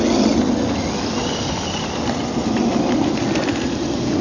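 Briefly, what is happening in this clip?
Radio-controlled 6x6 scale truck driving over dirt and leaf litter, its electric motor and geared drivetrain whirring steadily.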